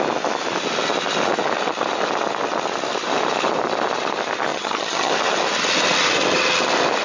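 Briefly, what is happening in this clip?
Kubota diesel tractor running steadily under load as it tills a flooded rice paddy, its rear rotary tiller churning through wet mud.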